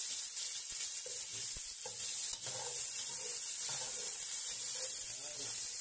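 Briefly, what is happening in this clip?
Onion, garlic and tomato sizzling in hot oil in a pot while a spatula stirs them, with a few sharp clicks of the spatula against the pot.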